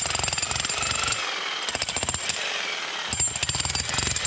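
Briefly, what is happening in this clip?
Electric demolition hammer breaking up rubble.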